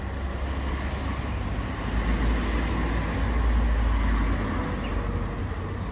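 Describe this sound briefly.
Street traffic noise: a steady low rumble with vehicles swelling and fading past.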